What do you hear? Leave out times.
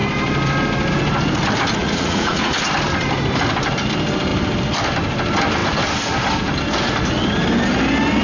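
Diesel engine of an automated side-loader garbage truck working along the street, its pitch rising and falling.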